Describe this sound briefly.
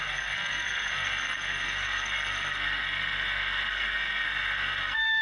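Steady mechanical whir and hiss of OO-gauge DCC model trains running on the layout.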